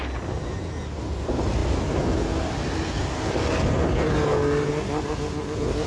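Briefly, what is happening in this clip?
Outboard jet motor on a jon boat running steadily.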